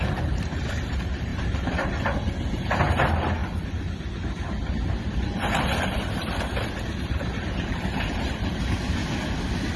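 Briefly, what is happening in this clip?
Tracked excavator's diesel engine running under load as it pulls apart the wooden structure of a grain elevator, with irregular cracking and crashing of splintering timber and falling debris several times.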